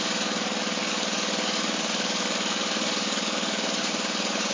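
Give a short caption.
Sawmill table circular saw and its drive engine running steadily, a loud continuous mechanical drone, while boards are fed through the blade to straighten their edges.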